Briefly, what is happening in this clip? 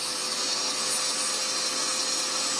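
A router on a lathe's copying carriage mills a turning wooden blank into a cylinder.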